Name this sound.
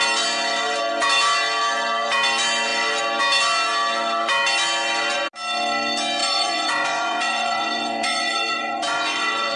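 church bell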